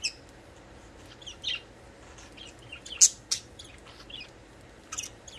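Budgerigars chirping: short, scattered high chirps and clicks, the loudest about three seconds in.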